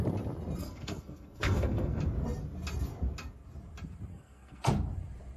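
Scattered metal clanks and knocks from hooking up a gooseneck trailer to a pickup, with a short scrape just under one and a half seconds in and a sharp knock about four and a half seconds in.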